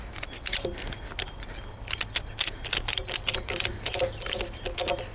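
Metal hook and ratchet of a tie-down strap clicking and clinking as the strap is hooked to a logging wagon's frame and tightened over a load of logs: a string of sharp, irregular clicks, bunched in quick runs through the middle and latter part.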